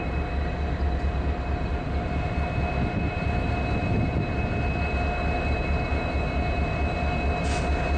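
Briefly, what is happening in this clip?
Diesel freight locomotives approaching on the line, a steady low rumble that grows gradually louder as the train nears, with a steady high tone running through it.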